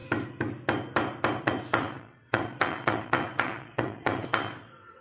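A steel cylinder repeatedly striking soaked chickpeas on a stone counter to flatten them into chana jor garam: quick knocks about five a second, in two runs of about ten strikes with a short pause between them.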